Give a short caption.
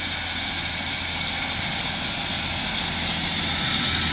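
Diesel passenger trains running at the station.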